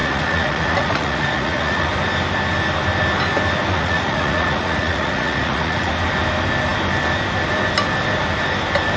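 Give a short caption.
A steady machine drone with a thin high whine, over which a few sharp clinks of a hand and salad against a glass bowl sound as the salad is tossed.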